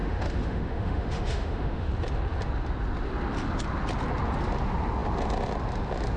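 Steady rush of wind on the microphone of a moving bicycle, over city traffic, with scattered light clicks.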